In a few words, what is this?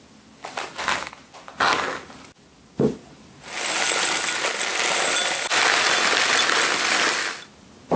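tea leaves pouring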